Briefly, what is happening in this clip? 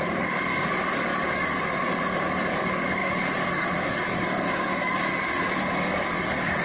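Steady drone of marine diesel engines and ship machinery from a tugboat and a container ship at close range, with a steady high whine running through it.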